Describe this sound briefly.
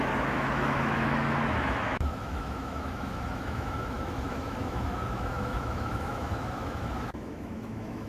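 City road traffic: a steady wash of passing vehicles with a low engine hum.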